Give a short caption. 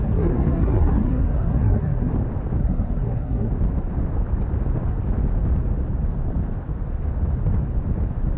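Wind buffeting the microphone.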